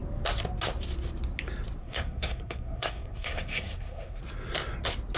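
Tarot cards being shuffled and handled, a run of irregular light snaps and clicks of card stock.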